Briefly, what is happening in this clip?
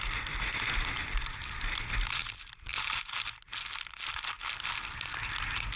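Windsurfing at speed across choppy sea: a steady rush of wind and water with fine crackling of spray and chop, and low buffeting of wind on the microphone.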